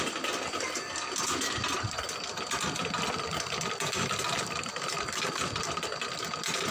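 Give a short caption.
Motor-driven rotisserie grill turning whole chickens on spits: its sprockets and drive chain clatter in a fast, uneven ticking over a steady faint whine.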